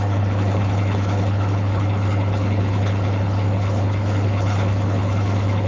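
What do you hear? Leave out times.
Electric fan running with a steady, loud mains hum.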